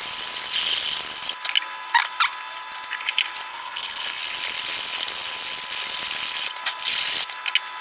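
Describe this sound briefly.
Sandpaper rubbing inside a narrow slot in a wooden block. The scratching comes in stretches.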